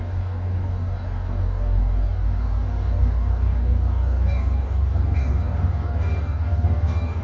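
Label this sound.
train horn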